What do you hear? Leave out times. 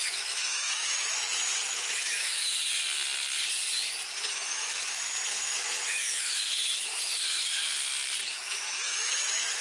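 Angle grinder with a cutting disc grinding through the copper windings of an air conditioner motor's stator. Its high whine sags in pitch each time the disc bites into the metal and climbs back as the load eases, over and over, under a steady gritty cutting hiss.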